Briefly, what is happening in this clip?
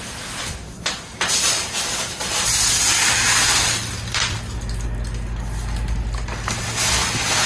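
Clear plastic wrapping film being pulled off a new plastic chair, rustling and crinkling in repeated bursts.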